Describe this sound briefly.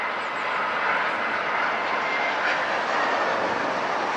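Jet engines of a twin-engine widebody airliner landing, a steady, even jet noise with a faint whine as it passes low over the runway.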